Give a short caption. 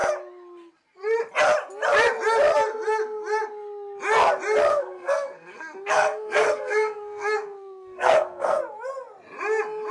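A beagle and a basset hound howling together: long, overlapping howls that slide slowly down in pitch, broken up by short, sharp barks that come in quick twos and threes.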